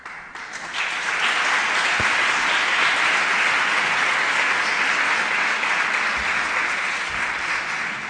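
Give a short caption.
Audience applauding.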